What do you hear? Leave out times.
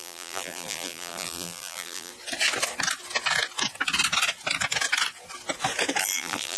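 Hand tap being turned with a tap wrench to cut threads in a steel flat bar held in a bench vise, giving irregular metallic scraping and sharp clicks.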